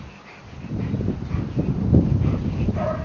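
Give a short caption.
A dog barking repeatedly in short calls with brief pauses between them, over wind rumbling on the microphone.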